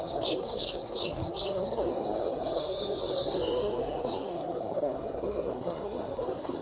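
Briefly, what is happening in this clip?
Outdoor nature ambience.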